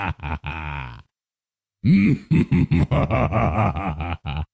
Okay, this man really likes to see you suffer. He dips his chip twice!